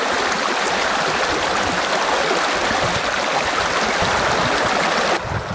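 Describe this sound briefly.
Small spring-fed creek spilling over mossy rocks in little cascades: a steady rushing and splashing of water.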